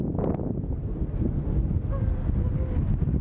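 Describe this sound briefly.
Wind buffeting the microphone.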